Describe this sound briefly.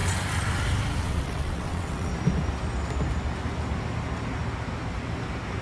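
Steady low rumble of road traffic.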